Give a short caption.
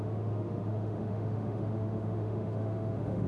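Car engine and road noise heard from inside the cabin as the car accelerates.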